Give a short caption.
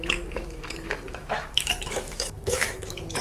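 Close-miked eating sounds: wet chewing and smacking of spicy stir-fried noodles and grilled makchang, a dense run of small moist clicks.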